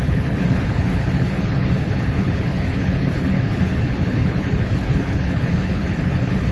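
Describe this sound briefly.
Steady cabin noise inside a Boeing 787-8 airliner descending to land.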